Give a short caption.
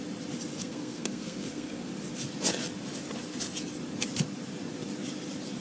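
Flesh and Blood trading cards being flicked and slid one by one off a hand-held stack, each card giving a short, soft papery snap.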